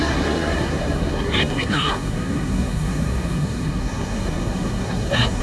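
A Tiger Moth biplane's engine running steadily in flight, heard from the open cockpit.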